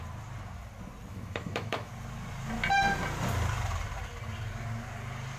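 A few light clicks of a garden trowel against soil and a plastic plant pot. About two and a half seconds in there is a short, high-pitched horn toot, the loudest sound, followed by a low rumble that fades over a second or so.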